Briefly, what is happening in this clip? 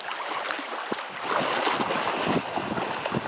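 Shallow lake water splashing and sloshing as a wading child and a swimming goldendoodle move through it, in many small irregular splashes over a steady rush of water, with wind buffeting the microphone.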